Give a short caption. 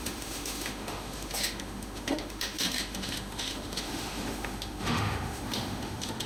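Small metal clicks, taps and rattles as round screw-on cable connectors are fitted and turned onto the sockets of a beauty machine's back panel, the cables knocking against each other, over a steady low hum.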